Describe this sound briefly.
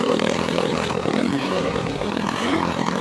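Dirt bike engine running under changing throttle, its pitch rising and falling repeatedly as the rider revs and eases off.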